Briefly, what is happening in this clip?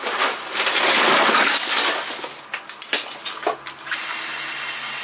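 A run of work sounds.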